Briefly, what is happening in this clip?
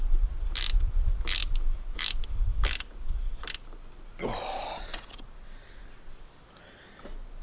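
Screwdriver turned by hand to drive a screw into a metal awning rail.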